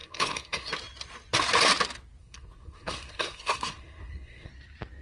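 Metal sluice legs and brackets knocking and clattering as they are handled and fitted into their mounts: a few separate knocks, the loudest a short rattling clatter about one and a half seconds in.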